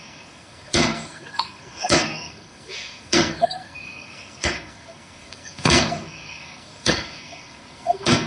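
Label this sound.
snare drum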